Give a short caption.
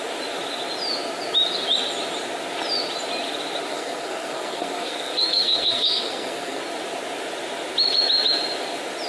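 Small forest birds calling.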